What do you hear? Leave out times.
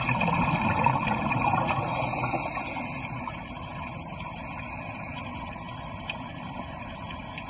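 Scuba diver's breathing underwater.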